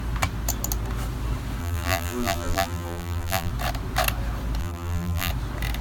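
A dozen or so short clicks and creaks at irregular intervals over a steady low hum.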